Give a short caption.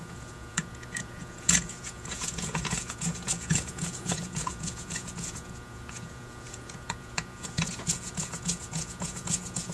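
Small screws being driven into a Holley 1904 carburetor body with a screwdriver: irregular metallic clicks, clinks and scrapes of tool and parts.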